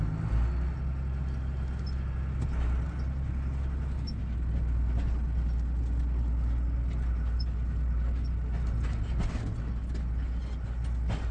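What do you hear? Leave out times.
Farm tractor's diesel engine running steadily, heard from inside the cab as it drives along a rough dirt lane.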